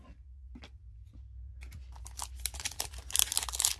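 A foil trading-card pack wrapper being torn open and crinkled by hand, starting about two seconds in and growing louder toward the end. Before that there are only a few faint clicks over a low hum.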